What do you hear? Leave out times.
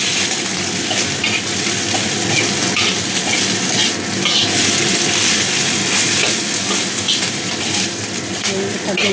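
Diced ham sizzling in hot oil in a wok, with a metal spatula scraping and tapping against the pan as it is stirred.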